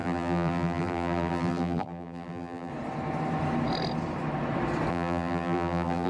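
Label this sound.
metal planer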